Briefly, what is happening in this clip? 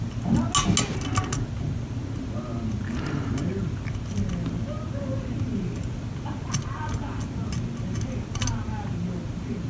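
Lock picking on a round E² lock cylinder: the metal pick and tension wrench clicking in the keyway.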